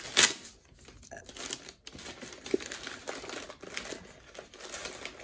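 Gift-wrapping paper crinkling and rustling as it is pulled open by hand, in irregular crackles with a louder crackle about half a second in.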